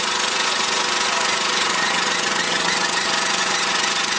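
A small engine running steadily with a fast, even rattle.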